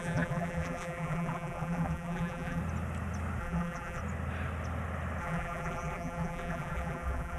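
A steady, low engine hum runs throughout, with faint short high chirps above it.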